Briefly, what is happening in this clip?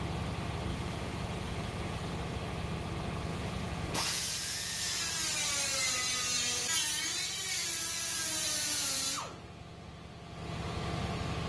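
Small air-powered cutoff tool whining as its wheel cuts rusted sheet-steel quarter panel, the pitch sliding down and up as the wheel bites and frees.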